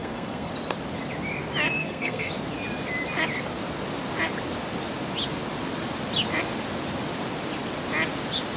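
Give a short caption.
Ducklings peeping.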